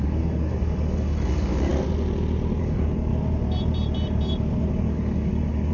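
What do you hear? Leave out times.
Kawasaki ZX-10R's inline-four engine at low revs while the bike rolls slowly.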